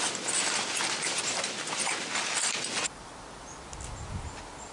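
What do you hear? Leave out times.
Microfibre cloth wiping over a carbon-fibre motorcycle muffler: irregular rubbing and brushing with a few sharp clicks.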